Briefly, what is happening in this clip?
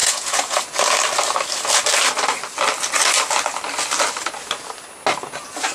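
Plastic toy packaging being crinkled and pulled open by hand.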